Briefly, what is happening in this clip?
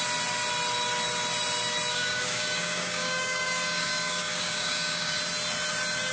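Handheld rotary tool spinning as the spindle of a small CNC mill, its bit engraving into a wooden board: a steady high whine over a hiss of cutting, the pitch shifting slightly up and down as the cut load changes.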